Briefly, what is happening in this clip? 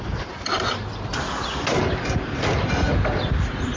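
A few short knocks and clanks as the condenser and the ladder-crane hoist are handled at the top of the ladder, over a faint low hum.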